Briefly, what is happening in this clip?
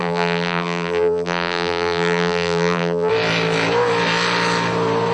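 Racing speedboat engine running hard at high revs, a steady drone whose pitch drops and climbs back several times as the throttle eases and opens again.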